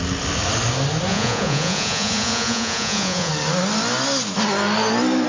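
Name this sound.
race car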